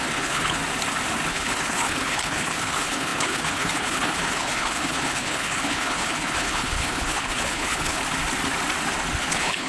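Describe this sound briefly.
Shallow rocky stream flowing steadily.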